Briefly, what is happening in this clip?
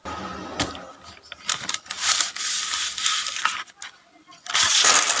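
Clear plastic wrapper on a pack of drawing paper being torn open at its seal and peeled back.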